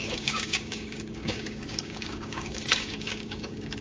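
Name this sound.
nori sheet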